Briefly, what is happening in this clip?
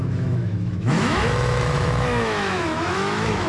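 Coyote Stock Fox-body Mustang's 5.0-litre Coyote V8 idling at the drag-strip starting line.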